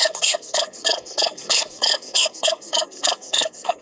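Norwegian lemming giving a fast, unbroken series of short, harsh squeaking calls, about four a second. These are the defensive calls of a disturbed, cornered lemming.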